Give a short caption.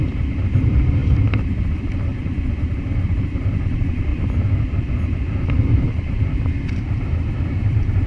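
Steady low cabin rumble of a jet airliner in flight, engines and airflow heard from inside the passenger cabin during the descent on approach to land.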